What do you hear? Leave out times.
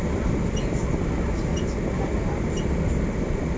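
Steady low rumble in the driver's cab of a coupled pair of PCC trams standing at a signal.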